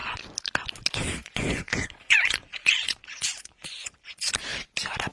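Close-miked ASMR mouth sounds and whispering: a quick, irregular run of wet clicks and breathy hisses, with some scratching against the microphone.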